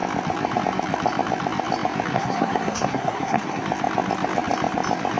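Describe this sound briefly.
Dongfeng R175A single-cylinder diesel engine running steadily at a constant speed with a rapid, even exhaust beat: the engine has started and keeps running after its overhaul.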